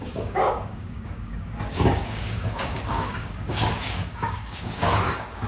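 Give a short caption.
Two American bully pit bulls in a scuffle, one dog correcting the other.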